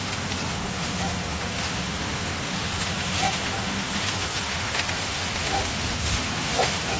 Morasko - corn field
leaves of corn gently brushing against each other. on one hand a very relaxing swoosh but unsettling and ghostly on the other.